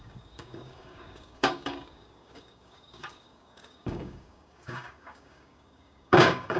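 A large flat board being handled and set down on a wooden hive stand: scuffs and several knocks, the loudest a thud about six seconds in as the board lands on the stand.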